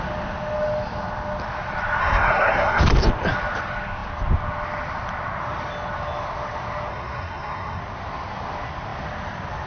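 A disc golf drive thrown with a Lucid Raider distance driver: a rustle builds over about a second as the thrower runs up, then one sharp snap as the disc is ripped from the hand about three seconds in, followed by a couple of fainter knocks.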